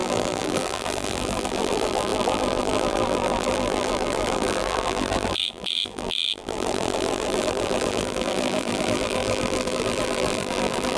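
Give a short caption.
Restored Tomos Galeb scooter's two-stroke engine idling steadily while it stands on its stand.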